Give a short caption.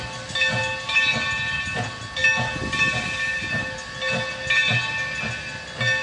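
Departing 2-8-2 Mikado steam locomotive No. 3025.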